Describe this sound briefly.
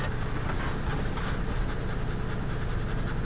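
White colored pencil scratching across toned drawing paper in scattered short strokes.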